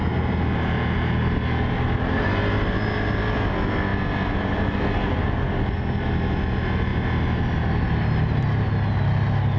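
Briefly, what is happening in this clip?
Can-Am Maverick side-by-side's engine running under way.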